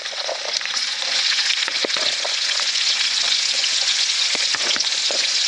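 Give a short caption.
Steak and chili peppers sizzling in hot oil in a frying pan, with occasional stirring and scraping. The sizzle cuts out abruptly a few times.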